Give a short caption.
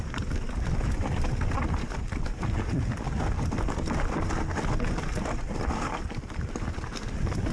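Specialized Stumpjumper mountain bike ridden fast down a rough forest trail: a dense rattle and knocking of the bike over roots and bumps, with tyre and wind rumble.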